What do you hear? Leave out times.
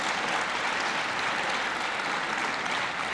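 A few scattered hand claps.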